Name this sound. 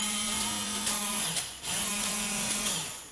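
robot arm motor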